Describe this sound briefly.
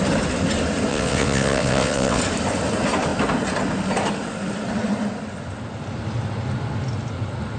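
Historic trams (a Konstal, an ex-Vienna Lohner E1 and an ex-Frankfurt Duewag Ptb) passing one after another on street track, giving a steady rumble and motor hum.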